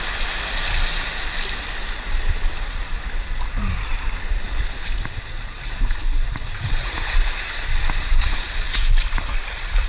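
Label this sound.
sea water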